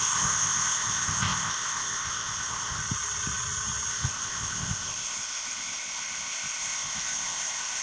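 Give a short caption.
Backhoe loader's engine running at the work site, with a whine that rises and falls in slow arcs, under a steady high hiss.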